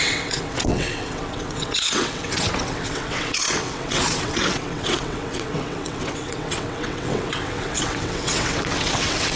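A person biting into and chewing a crunchy puffed snack: a run of sharp, separate crunches spread through the whole stretch.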